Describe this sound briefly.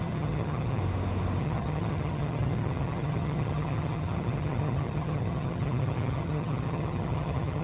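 Alsthom AHK-class diesel locomotive idling at the head of a passenger train, a steady deep engine hum with no change in pitch or level.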